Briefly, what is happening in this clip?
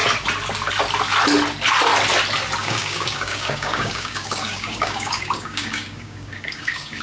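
Bathwater splashing and sloshing in a bathtub as hair is wetted, shampooed and rinsed by hand.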